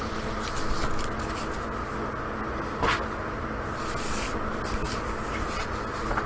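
Paper booklets being handled: soft rustling of pages and covers, with a few light clicks and taps, over a faint steady hum.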